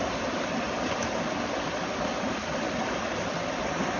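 Small river flowing: a steady, even rush of water.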